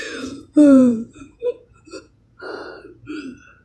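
A person's voice: a breathy gasp at the start, a short falling vocal sound about a second in, then a few faint breathy noises.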